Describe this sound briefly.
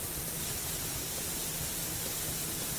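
A steady, loud hiss with a low, constant hum beneath it.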